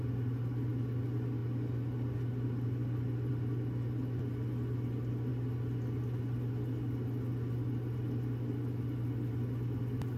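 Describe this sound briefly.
A steady low mechanical hum throughout.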